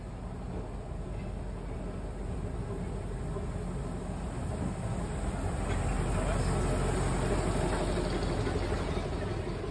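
Diesel locomotive engine running as it pulls a train of carriages in alongside the platform, with the wheels rolling past on the rails. The low rumble grows louder, peaks about two-thirds of the way through as the carriages pass, then eases slightly.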